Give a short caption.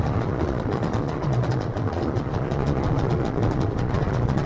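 Lightning Rod's wooden roller coaster train rolling slowly over wooden track with a low rumble and scattered clacks.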